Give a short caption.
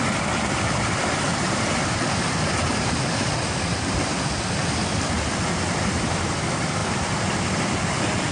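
Small creek flowing over rocks: a steady, even rushing noise that holds constant throughout.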